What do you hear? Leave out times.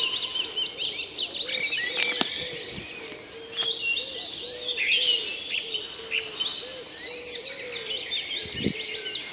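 Many forest birds chirping and calling over one another, with fast repeated trills mixed in. A few short knocks stand out now and then.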